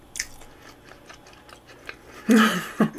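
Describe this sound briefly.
Soft chewing of a fried croquette.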